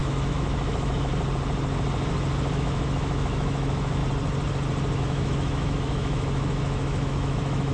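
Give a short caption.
Helicopter in flight: the steady, loud drone of rotor and turbine engine, with a strong low hum that holds unchanged throughout.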